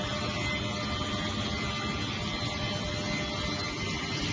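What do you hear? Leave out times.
Multi-blade rip saw running steadily while ripping wooden planks into strips: a continuous loud machine noise with a steady high whine through it.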